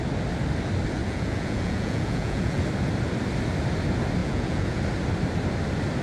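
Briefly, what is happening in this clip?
Sea surf washing against a rocky shore.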